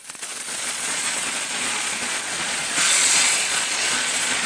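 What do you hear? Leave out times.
Freight train of open-top coal gondola wagons rolling past close by, its steel wheels running on the rails with a steady, loud clatter that swells and dips a few times as the wagons go by.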